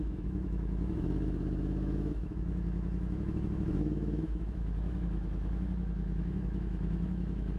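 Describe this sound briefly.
Yamaha YZF-R1's 998 cc crossplane inline-four engine running at low road speed, its pitch rising and falling with small throttle changes as the bike rolls to a stop.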